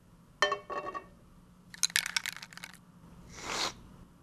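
A sharp metallic clink with a brief ring about half a second in, a quick run of rattling clicks a little later, then a short hiss from an aerosol whipped-cream can spraying.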